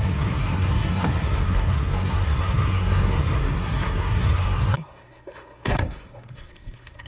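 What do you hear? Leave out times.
Vehicle engine running with a steady low hum.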